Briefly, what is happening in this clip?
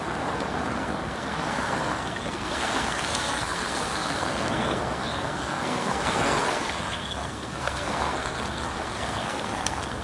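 Small, gentle ocean waves lapping and washing onto a sandy shore.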